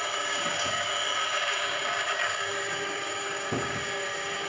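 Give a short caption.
Electric drain-cleaning machine running steadily, spinning its coiled spiral cable down a blocked drain, with a few short knocks.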